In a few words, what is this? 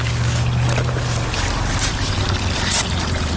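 mortar hoe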